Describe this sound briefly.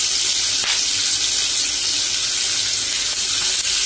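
Marinated mutton chops sizzling in hot oil in a frying pan over a medium flame: a steady, high hiss.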